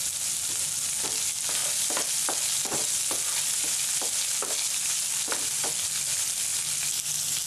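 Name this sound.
frying onions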